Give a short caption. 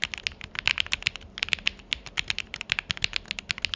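Continuous fast typing on a QwertyKeys CUB65 65% custom mechanical keyboard with an aluminium case and Owlab Neon switches on a POM plate. A rapid, dense stream of key clicks with a slightly clacky tone.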